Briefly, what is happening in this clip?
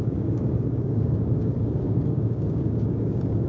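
Embraer 190 take-off heard from inside the cabin: its two GE CF34-10E turbofans run steadily at take-off thrust through the runway roll and lift-off, a loud, steady low engine noise.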